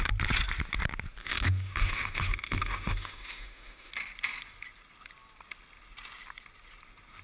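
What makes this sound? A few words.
gloves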